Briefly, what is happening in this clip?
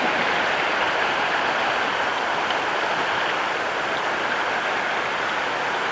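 Fast river current rushing through a shallow rapid over rocks: a steady, even whitewater rush.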